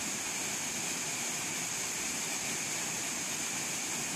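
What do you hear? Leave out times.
Small waterfall pouring over rocks into a churning plunge pool: a steady, even rush of falling water with a bright hiss.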